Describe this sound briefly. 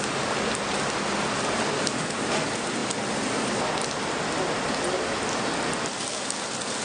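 Steady sizzling hiss of hot oil in a street-stall deep fryer.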